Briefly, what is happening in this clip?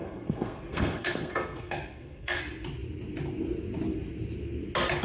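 Scattered sharp metallic clinks and knocks of hand tools and metal parts being handled on a lathe bed, about eight in all.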